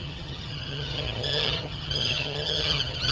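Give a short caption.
Birds chirping and calling over a steady low rumble.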